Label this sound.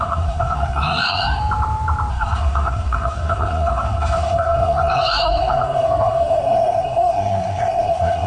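wolf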